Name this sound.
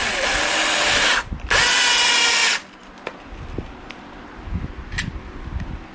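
cordless drill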